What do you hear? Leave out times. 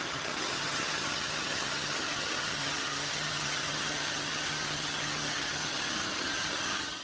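Chip-tuned Audi A4 B5 1.9 TDI four-cylinder turbodiesel running on a chassis dynamometer roller under the steady rush of a large cooling fan.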